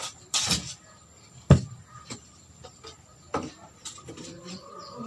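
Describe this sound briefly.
Split bamboo strips knocking and scraping as they are handled and worked with a knife.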